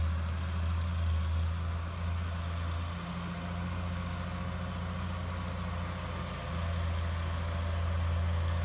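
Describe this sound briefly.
D31 crawler bulldozer's diesel engine running steadily under load as the dozer pushes dirt, a strong low engine drone.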